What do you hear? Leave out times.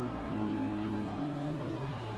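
Outboard motor of an open fishing boat running under way.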